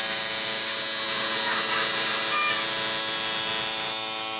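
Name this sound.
tattoo machine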